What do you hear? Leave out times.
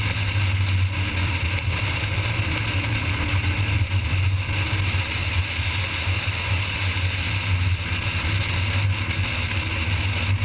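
Pontiac GTO's stock V8 at track speed, heard from the car under a steady loud rush of wind and road noise. The engine note rises and falls with the revs.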